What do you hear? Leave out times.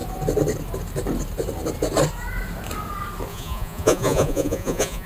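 Left oblique fountain pen nib scratching faintly across notebook paper while writing, in two short bursts of strokes.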